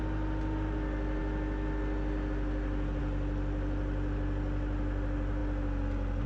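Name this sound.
loader engine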